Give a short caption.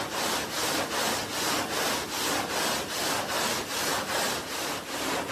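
Marble gang saw running: its frame of many steel blades goes back and forth through a marble block, with a steady rhythm of rasping strokes and cooling water splashing over the cut.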